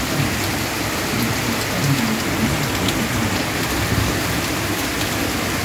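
Steady rain falling, with a few single drops ticking close by.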